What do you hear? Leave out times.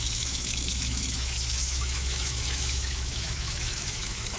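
Tap water running steadily and splashing over fish being rinsed by hand in a concrete sink.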